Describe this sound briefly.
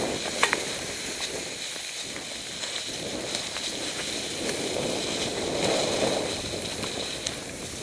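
Mountain bike rolling down a forest trail deep in dry leaves: tyres rustling and crunching through the leaf litter.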